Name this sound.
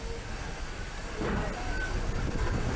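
train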